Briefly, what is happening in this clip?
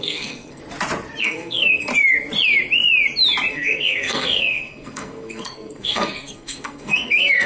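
Caged green-winged saltators singing at a rival in the next cage.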